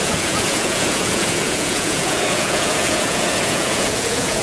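Steady rushing of a waterfall, an even wash of water noise with no breaks.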